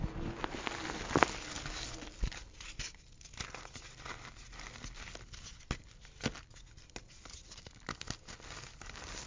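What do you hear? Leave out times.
Fingers crushing and pressing through a tub of crumbled gym chalk and cornstarch: a continuous crunching crackle of breaking powdery chunks.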